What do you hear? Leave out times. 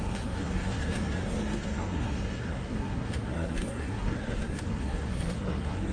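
Interior sound of a moving Alexander Dennis Enviro400 MMC double-decker bus: the engine running steadily under load with road noise, heard inside the passenger saloon, with indistinct passenger chatter mixed in.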